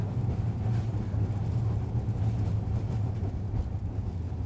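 Nagasaki Electric Tramway streetcar running along its rails, heard from inside the car: a steady low hum of the motors with the rumble of the wheels.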